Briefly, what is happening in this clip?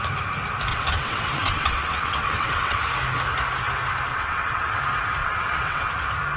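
OO gauge model HST train running on layout track: a steady rumble from the wheels and drive, with many small clicks as it crosses rail joints and points.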